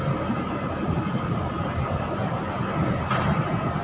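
A marker drawing a line on a whiteboard, faint under a steady hiss, with a small tap about three seconds in.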